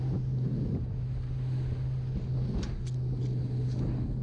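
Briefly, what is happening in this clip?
Motorboat running at speed across open sea.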